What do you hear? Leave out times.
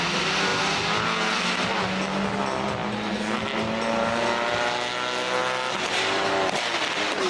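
Car engines running as cars drive laps of a race circuit: a steady drone, with engine notes rising and falling as the cars accelerate and lift off, over a wide hiss of tyre and road noise.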